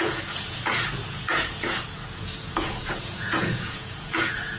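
Wooden spatula stirring and scraping a corn and paneer filling around a non-stick frying pan, about eight separate scrapes and taps against the pan, over a faint sizzle of the frying masala.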